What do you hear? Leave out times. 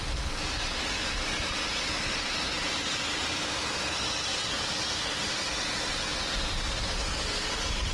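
Wind buffeting the microphone in gusts.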